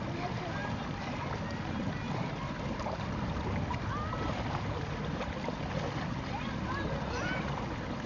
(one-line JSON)
{"title": "Kinderbad Marzili Bern", "date": "2011-06-10 15:17:00", "description": "Kinderbad im Marzili, Brustschwumm gemischt mit Hundeschwumm von einem kleinen Mädchen, die Mutter schaut kritisch zu", "latitude": "46.94", "longitude": "7.44", "altitude": "507", "timezone": "Europe/Zurich"}